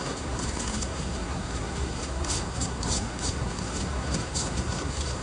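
Fingertip rubbing and spreading ground coffee across a sheet of paper: faint, short scratchy rustles, on and off.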